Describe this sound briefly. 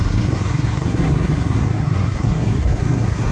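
Motorbike engine running steadily at low speed, heard from on the bike, with road and traffic noise around it.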